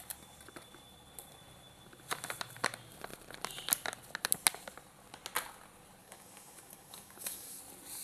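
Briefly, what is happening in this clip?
Thin clear plastic packet of white crystals crinkling as gloved hands handle it, in irregular clusters of sharp crackles.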